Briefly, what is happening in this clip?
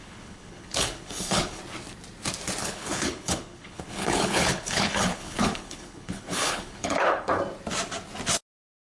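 Cardboard box being handled, with irregular knocks and scrapes, and a knife slitting its packing tape.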